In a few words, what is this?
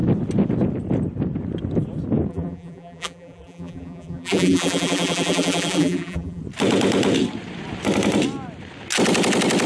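machine gun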